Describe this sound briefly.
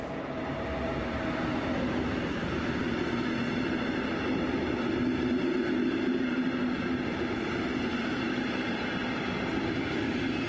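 Electric locomotive hauling double-deck passenger coaches passing over a level crossing: a loud, steady rumble of wheels on rail.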